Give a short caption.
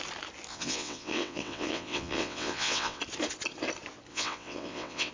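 Close-miked chewing of a soft biscuit.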